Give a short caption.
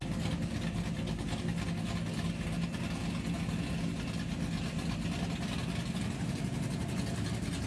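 A classic car's engine running with a steady low drone as the car rolls slowly past, over people talking.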